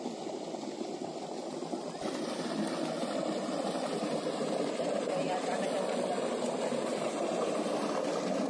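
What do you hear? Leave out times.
Water rushing and splashing steadily as it pours into a muddy irrigation pit beside rice paddies.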